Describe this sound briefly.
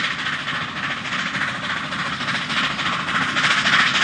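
NG/G16 Garratt steam locomotive No. 87 hauling a narrow-gauge train.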